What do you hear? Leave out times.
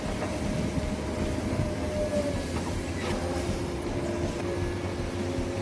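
Remote-control dump truck driving with its towed trailers: a steady whine from the electric motor and gears over a rolling, rumbling noise from the wheels on the dirt.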